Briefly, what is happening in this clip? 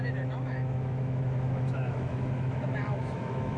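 Combine harvester running steadily while harvesting alfalfa seed, heard from inside the cab: a loud, even drone with a strong low hum and overtones.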